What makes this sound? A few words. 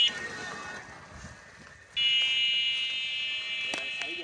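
buzz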